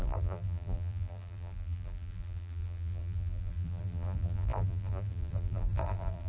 Bluff View Trail Access, Glencoe, Missouri, USA - Bluff Safety Fence
There is access no more to the Bluff View Trail at this point heading west. An orange safety fence blocks the trail. Recording of contact mic attached to plastic fence and geophone attached to rebar fence post.
Missouri, United States, 17 September 2022